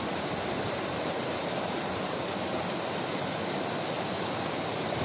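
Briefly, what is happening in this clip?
Fast, muddy river rapids rushing over rocks, a loud steady roar of water.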